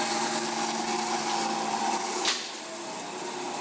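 DoAll vertical bandsaw running in its high speed range, blade at about 4,000 feet per minute, a steady whine over a hiss. About two and a half seconds in there is a sharp click, and the running noise drops sharply to a quieter hum.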